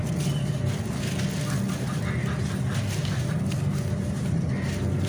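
Wet charcoal clay lumps squelching and crumbling under a hand in a basin of water, with small crackles as pieces break off. A steady low rumble runs underneath and is the loudest part.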